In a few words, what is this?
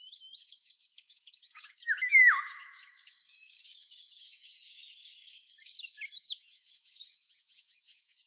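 bird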